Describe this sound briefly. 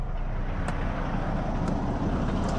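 Semi truck's diesel engine running, its pitch shifting.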